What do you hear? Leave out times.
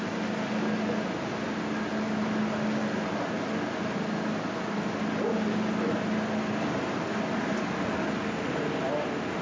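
Inclined elevator car climbing its sloped track toward the upper station, a steady mechanical running hum that grows slightly louder as the car nears.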